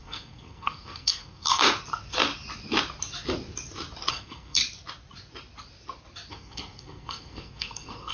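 Close-miked chewing of rice with crisp fried onion greens (peyajkoli bhaja): a string of short, crisp crunches, the loudest about one and a half seconds in.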